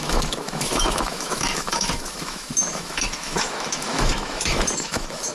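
Footsteps in crampons on snow and ice, irregular steps about one or two a second, with small metal clinks from climbing hardware; the steps fade a little near the end.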